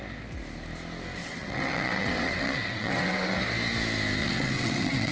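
2006 KTM 450 EXC-R single-cylinder four-stroke motorcycle with an Akrapovic exhaust accelerating, its engine note rising and dropping as it revs through the gears, getting louder about one and a half seconds in.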